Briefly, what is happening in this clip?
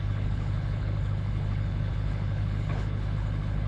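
Diesel engine of a Boart Longyear DB100 crawler drilling rig running steadily with a deep, even hum while its hydraulics lower the drill mast.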